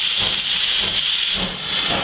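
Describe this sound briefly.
Steam locomotive (BR Standard Class 4 2-6-0 No. 76084) hissing steam steadily as a train pulls slowly past.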